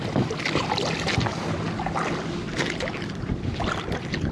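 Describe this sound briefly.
Irregular splashing, knocks and clicks as a hooked speckled trout is fought and brought alongside a boat.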